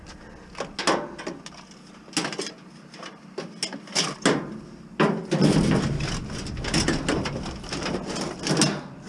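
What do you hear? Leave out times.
A heavy sheet-metal appliance being shoved and slid into the back of a minivan: a run of irregular knocks, clunks and scraping of metal against the van's floor and interior.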